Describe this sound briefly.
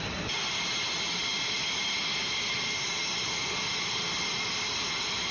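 Fighter jet taking off, a loud continuous roar.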